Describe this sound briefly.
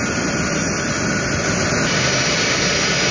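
Boeing C-17 Globemaster III's Pratt & Whitney F117 turbofan engines running on the ground: a steady jet rush with a high whine, the mix shifting slightly a few times.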